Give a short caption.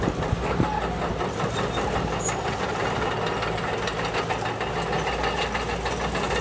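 Radio-controlled model construction trucks running: small electric motors and gearboxes whirring, with a fast, steady rattling clatter.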